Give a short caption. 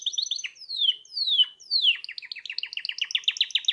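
Domestic canary singing.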